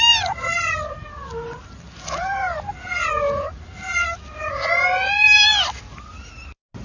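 A white kitten meowing again and again, five or six high calls in a row, each rising then falling in pitch.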